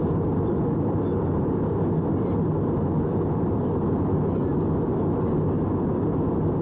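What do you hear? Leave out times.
Steady cabin noise of an airliner in flight, engine and airflow noise heard from a window seat, even and unchanging and heaviest in the low range.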